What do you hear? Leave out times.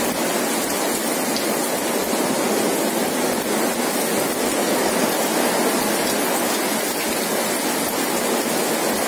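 Heavy rain falling, a steady, dense hiss that keeps on without a break.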